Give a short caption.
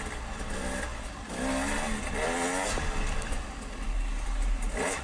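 Dirt bike engine revving up and falling back again and again as it is ridden along a rough trail, with a heavy low rumble of wind on the microphone.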